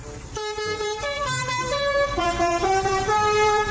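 Telolet horn on a bus playing a tune: a quick run of held horn notes stepping up and down, starting about half a second in and growing louder, over a low engine rumble.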